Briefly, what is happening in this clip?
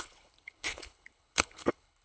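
Footsteps on leaf litter, a series of crisp irregular steps.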